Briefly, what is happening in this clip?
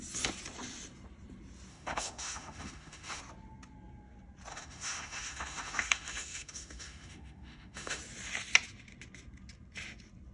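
Sheets of craft paper handled and folded by hand.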